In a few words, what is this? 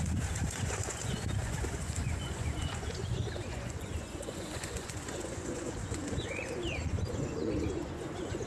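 pigeon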